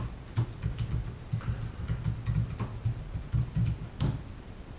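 Typing on a computer keyboard: a quick, irregular run of key clicks, with one louder keystroke about four seconds in before the typing stops.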